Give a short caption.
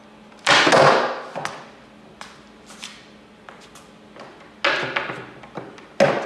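Skateboard repeatedly striking a concrete floor: about eight sharp clacks and landings, each ringing out and echoing in the hard-walled space.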